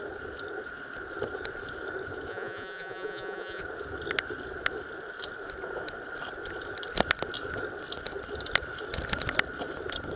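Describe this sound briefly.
Riding noise from a camera mounted on a moving bicycle: steady road and wind noise with a constant high hum.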